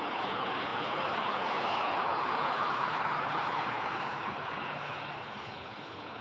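Boeing 737-800's CFM56-7B turbofan engines running at taxi power as the airliner taxis past. The steady jet rush swells about one and a half to two and a half seconds in, then fades as the aircraft turns away.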